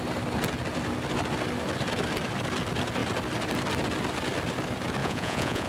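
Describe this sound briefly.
Honda Pop 100's small single-cylinder four-stroke engine running steadily at cruising speed, with wind noise rushing over the microphone.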